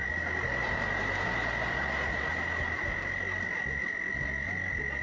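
A toad calling with its throat sac fully inflated: one long, steady, high-pitched call that holds for about six seconds and stops near the end.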